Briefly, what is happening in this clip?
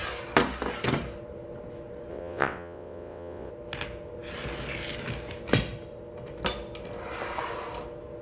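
Steel pipe clamps being loosened, lifted off and set down on a table, clanking and clinking in a dozen or so sharp knocks, with a few brief rustling scrapes between them. A steady hum runs underneath.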